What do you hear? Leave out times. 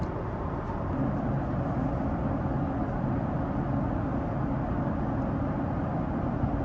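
Steady in-flight cabin noise of a Boeing 777 heard from inside the cabin.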